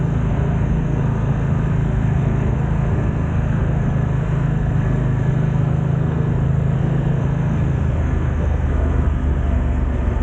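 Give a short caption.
BMW F900XR parallel-twin engine running under way, a deep steady note mixed with wind rush on the camera's built-in microphones.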